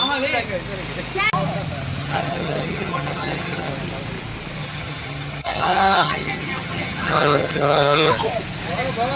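Steady low hum of a motorcycle engine running, with voices calling out over it, loudest a little past the middle.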